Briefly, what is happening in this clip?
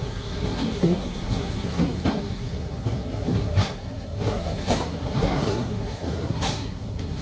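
Loud, steady din of a fish-processing line's machinery, with conveyors and a packing machine running and repeated clattering knocks throughout.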